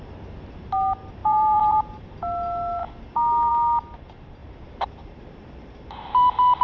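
Four touch-tone (DTMF) dialing tones come over a radio, each a steady two-note beep of about half a second. A sharp click follows, then a burst of radio hiss with three quick beeps near the end.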